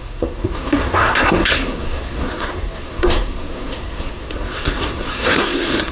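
Handling noise from an Apple G4 Cube's clear acrylic case as it is lifted, tilted and set down upside down: scattered knocks and clicks against hands and the desk. The sharpest knocks come in the second half.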